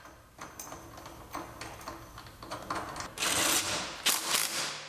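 Light metal clicks of washers and a nut going onto the steering shaft, then a cordless impact tool running in two short bursts in the second half, tightening the steering wheel's retaining nut.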